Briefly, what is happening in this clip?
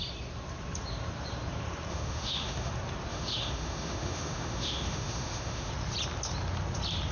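Birds chirping, many short high calls scattered throughout, over a steady low background rumble.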